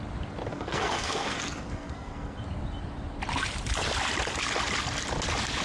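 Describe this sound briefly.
Water splashing and sloshing around a kayak in two bursts.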